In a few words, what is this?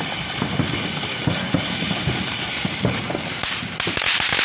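firework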